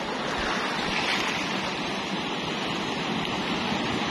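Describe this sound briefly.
Strong sea surf breaking and washing in among rocks along the shore.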